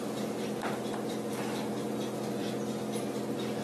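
A single light click of a metal teaspoon against a container about a second in, while ground cinnamon is spooned out, over a faint steady hum and a few faint ticks.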